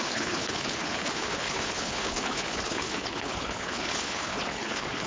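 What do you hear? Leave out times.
Pot of braised kimchi (kimchi-jjim) simmering.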